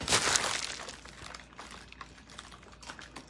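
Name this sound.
bubble wrap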